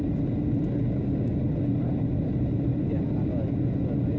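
Steady, low drone of an airliner's engines and airflow, heard from inside the passenger cabin in flight.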